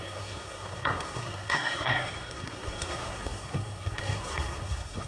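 Meat sizzling in a hot stainless-steel pot as it is scraped in from a plate and stirred with a wooden spoon. Several sharp knocks against the pot, with a couple of ringing metallic clinks about one and a half seconds in.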